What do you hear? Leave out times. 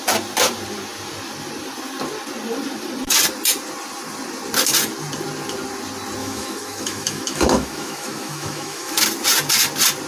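Steel spoon scraping and clicking against a stainless-steel mesh sieve as gram flour is worked through it.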